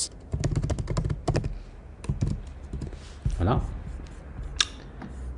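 Computer keyboard typing: a run of quick, sharp keystroke clicks as a class name is typed and entered in a code editor.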